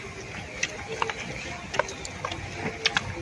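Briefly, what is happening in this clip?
People eating whole roasted chicken: irregular sharp clicks and crunches of chewing and pulling the meat apart by hand, over a faint steady high background drone.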